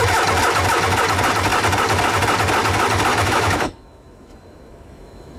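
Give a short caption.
Starter motor cranking the 1998 Tigershark TSR 1000's three-cylinder two-stroke engine for a compression test.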